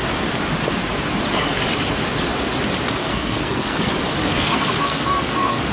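Forest ambience: a steady high-pitched insect drone over a faint hiss, with a few soft ticks and rustles of hands in leaf litter, and a short run of four soft chirps about four and a half seconds in.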